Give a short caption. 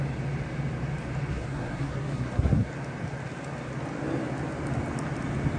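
Steady low mechanical hum with outdoor background noise.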